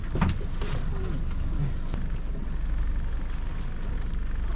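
Steady low rumble of a small open fishing boat at sea, with a few faint voices in the first two seconds.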